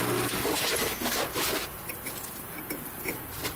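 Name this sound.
drill press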